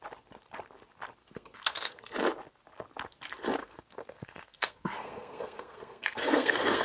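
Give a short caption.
Close-miked eating of black bean noodles: wet chewing and mouth sounds.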